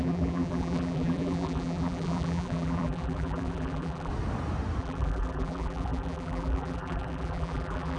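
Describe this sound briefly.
City street traffic.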